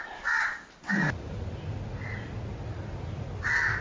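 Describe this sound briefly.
Crows cawing.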